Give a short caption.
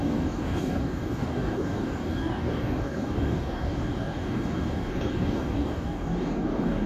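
Steady rushing noise of airflow and engines inside the cabin of an Airbus A380 airliner in cruise, its tone shifting slightly a few times.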